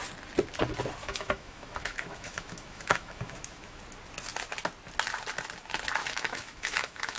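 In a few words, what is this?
plastic wrapper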